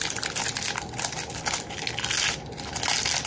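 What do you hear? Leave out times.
Thin plastic wrapping crinkling and crackling in the hands in irregular bursts as it is peeled off a small phone charging brick.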